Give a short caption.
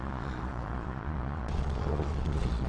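Wind buffeting an action camera's microphone over the rumble of cyclocross tyres rolling on grass and dirt.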